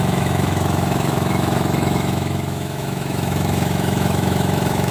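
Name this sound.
boat engine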